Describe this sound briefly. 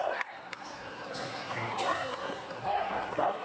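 Basketball bouncing on a hardwood gym floor during live play, with sharp thuds through the whole stretch and voices calling out, echoing in a large gymnasium.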